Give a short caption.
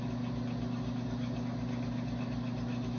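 A steady low electrical hum, unchanging in pitch and level.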